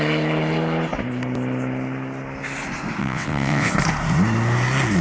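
Rally car engine held at steady high revs, with a brief drop about half a second in, then revved up and down several times in quick swings over the second half.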